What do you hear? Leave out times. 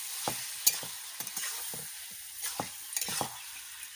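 Yogurt-marinated chicken pieces sizzling loudly as they hit hot oil and fried spice paste in a metal wok, the sizzle slowly dying down.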